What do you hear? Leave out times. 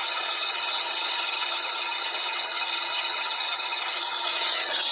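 Brazing torch flame hissing steadily as it heats a copper refrigerant-line joint on a heat pump's indoor coil.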